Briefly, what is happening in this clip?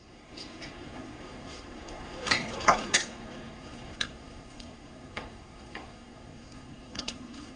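African grey parrot making scattered clicks and pops in imitation of bubbles in bath water, some in quick clusters.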